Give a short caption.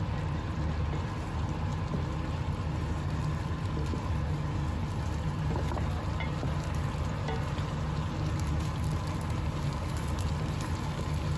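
Sweet and sour sauce bubbling and sizzling in a nonstick wok with pork and bell pepper pieces, with a steady low hum underneath. A wooden spatula stirs the food, with a few sharp clicks against the pan.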